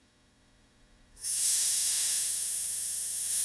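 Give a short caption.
Refrigerant hissing out of the manifold gauge's red and blue hoses as their hose valves are opened briefly to purge the hoses.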